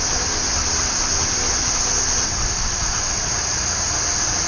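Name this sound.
hiss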